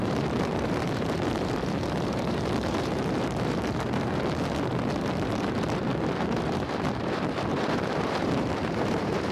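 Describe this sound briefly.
Steady wind rush over the microphone at speed, mixed with the rolling hiss of wheels on asphalt.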